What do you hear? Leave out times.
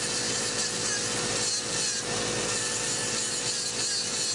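Podiatry nail drill with water spray grinding down a thick, lifted toenail: a steady motor whine under a continuous gritty filing noise.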